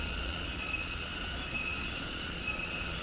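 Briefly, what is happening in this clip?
Cicadas shrilling: a loud, high-pitched buzz that pulses evenly and keeps going without a break.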